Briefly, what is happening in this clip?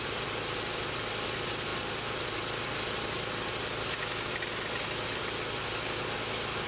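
Portable air compressor running steadily, pumping air into a telehandler tire through its hose.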